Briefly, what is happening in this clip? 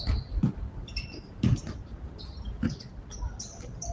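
Basketball bouncing on a hard court amid players' running footsteps, with short high squeaks of sneakers on the court surface now and then.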